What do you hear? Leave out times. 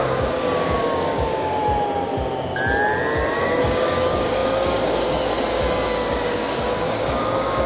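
Leister electric groover's motor running with a steady high whine as it cuts a groove along a floor-sheet seam.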